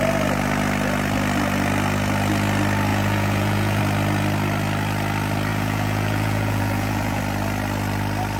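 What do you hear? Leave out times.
Tractor engine running steadily at an even, unchanging pitch, with the murmur of a crowd's voices behind it.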